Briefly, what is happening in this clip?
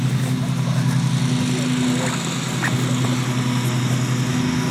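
A small engine running steadily in the background with a low, even hum.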